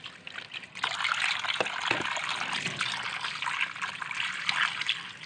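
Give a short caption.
Water splashing and sloshing in a plastic basin as whole moonfish are rubbed and rinsed by hand, with a stream of water pouring into the basin.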